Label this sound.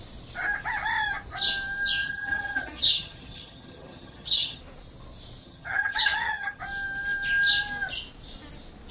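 rooster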